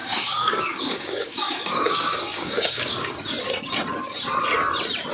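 Cattle tearing and chewing a pile of freshly cut grass: a steady crunching and rustling, with short high calls every second or so.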